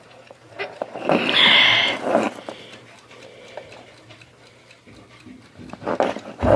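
Handling noise from a brass-cased wind-up alarm clock being moved and turned by hand on a wooden tabletop: irregular knocks and clicks, a brief scraping rush about one and a half seconds in, and another cluster of knocks near the end.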